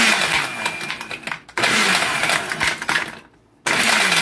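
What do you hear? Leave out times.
Hamilton Beach Smoothie Blender's 650-watt motor and stainless steel blades chopping plain ice cubes in its plastic jar with no liquid added.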